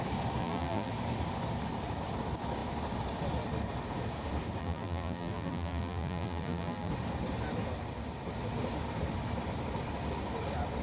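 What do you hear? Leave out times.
Express passenger train running at speed, heard from inside a coach by the window: a steady, loud rumble and rattle of the wheels and carriage on the track.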